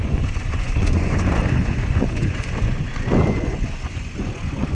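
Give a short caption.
Whyte G-170 mountain bike riding down a dirt and gravel trail, heard from a bike-mounted action camera: heavy wind buffeting on the microphone over tyre rumble and the clatter of the bike over stones.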